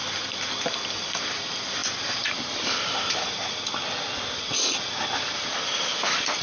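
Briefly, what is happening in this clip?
Light scattered clicks and taps of a knife chopping raw beef on a wooden chopping block, over a faint steady high whine.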